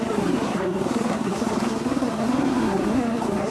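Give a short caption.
Husaberg FE 390 single-cylinder four-stroke enduro motorcycle engine running on a trail ride, recorded on board, its pitch rising and falling as the throttle opens and closes.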